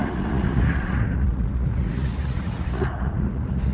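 Wind buffeting the microphone in a steady low rumble, with patches of hiss above it.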